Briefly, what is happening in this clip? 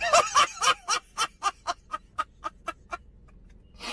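A man laughing hard in fast, repeated ha-ha bursts, in several fits broken by short pauses.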